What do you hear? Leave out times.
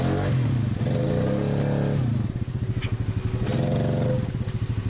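ATV engine running under load through mud, its pitch rising and falling again and again as the throttle is worked.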